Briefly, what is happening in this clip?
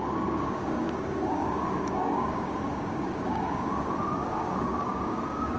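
Fire engine siren rising in pitch in several short climbs.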